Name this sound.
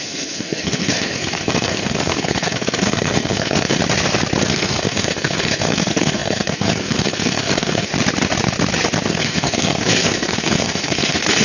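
firework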